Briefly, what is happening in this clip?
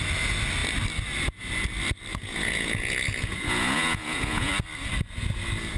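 Motocross bike engine revving hard, climbing and dropping in pitch again and again as the rider accelerates and shifts around the track, heard from a camera mounted on the bike's handlebars, with frequent knocks and rattles as the bike jolts over the rough dirt.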